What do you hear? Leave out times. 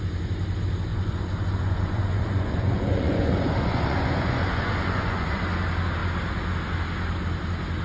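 De Havilland Dash 8-Q400's twin Pratt & Whitney PW150A turboprop engines at takeoff power on departure: a steady low propeller drone.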